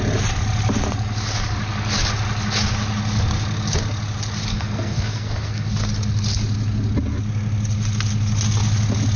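Pickup truck engine idling steadily with a constant low hum. Scattered rustles and crunches of footsteps through dry brush and twigs sound on top.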